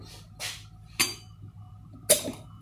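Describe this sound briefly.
A few sharp knocks and clatters.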